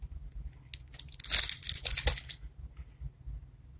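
A burst of crinkling rustle about one and a half seconds in, lasting about a second, after a few faint clicks. These are handling noises close to the phone's microphone.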